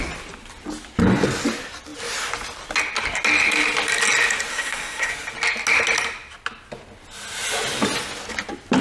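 A full plastic pail set down on a workbench with a heavy thump about a second in, then handled: its wire bail handle clinks and rattles against the pail as it is turned on the table, with another knock near the end.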